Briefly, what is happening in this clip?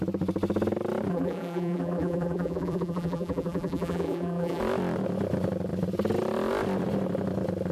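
Motorcycle engine running through an open HiSpeed Emblem V2 aftermarket exhaust, idling steadily with an even pulse.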